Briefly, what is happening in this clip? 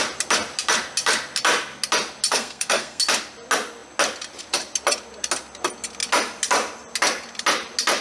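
Hammer nailing down wooden deck planks.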